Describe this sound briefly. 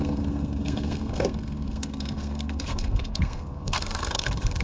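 A motor engine running steadily nearby.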